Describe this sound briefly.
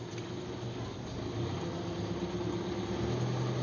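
ELEX81A backhoe loader's diesel engine running steadily, heard from the cab, under the steady hiss of a heavy downpour.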